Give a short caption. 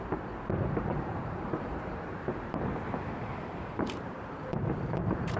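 Aerial fireworks shells bursting.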